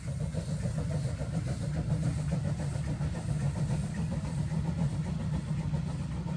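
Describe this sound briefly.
DR class 86 steam tank locomotive pulling a passenger train away, with loud steam hissing from its open cylinder drain cocks in long spells over a steady low rumble of exhaust and running gear.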